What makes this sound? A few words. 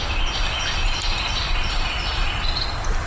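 insect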